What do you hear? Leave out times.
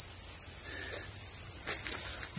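Steady high-pitched insect chorus, one unbroken shrill note.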